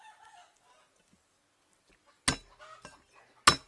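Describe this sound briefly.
Live chickens clucking, with a rooster crowing, in the background.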